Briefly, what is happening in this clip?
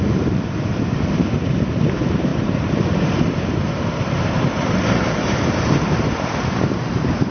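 Wind rumbling on the microphone over the steady wash of ocean surf breaking on a lava-rock shore.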